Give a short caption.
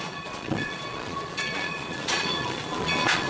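A 1909 steam locomotive's whistle, blown from the cab, sounding a chord of several tones in two long blasts, a short one and a long one: the grade-crossing signal. A steady steam hiss fills the time before and after the whistle.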